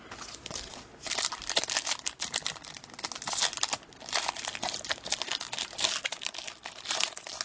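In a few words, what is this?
card wrapper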